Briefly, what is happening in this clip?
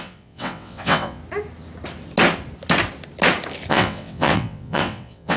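Stone pestle pounding garlic in a heavy stone mortar.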